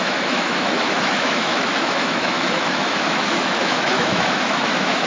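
Steady rushing hiss of a wide, muddy, fast-flowing river.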